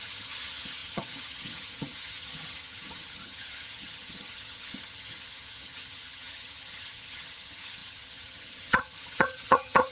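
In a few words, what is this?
frying food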